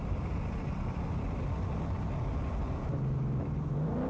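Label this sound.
car engine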